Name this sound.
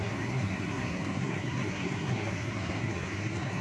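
frying food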